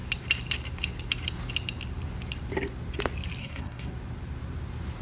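Light clicks and taps of a plastic dial hydrometer being dipped into a lead-acid battery cell to take up electrolyte, with a brief hiss about three seconds in, over a steady low hum.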